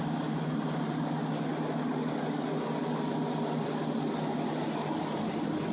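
Several centrifugal air movers (snail-shell carpet-drying blower fans) running together: a steady hum with an even rush of air, the structural drying of a flood-damaged room.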